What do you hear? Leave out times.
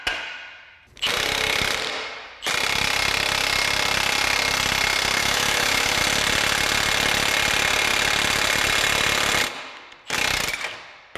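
Impact wrench hammering as it drives the threaded rod of a bushing press tool, pressing a new bushing into a lower control arm. Several short bursts.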